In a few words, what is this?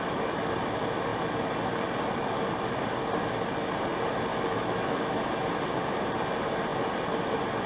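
propane torch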